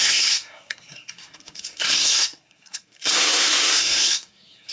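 Cordless impact driver (rattle gun) undoing the rocker cover bolts on an outboard engine, in three bursts: a short one at the start, another about two seconds in, and a longer, louder one of about a second near the end.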